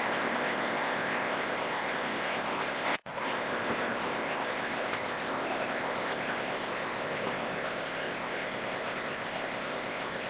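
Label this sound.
flowing water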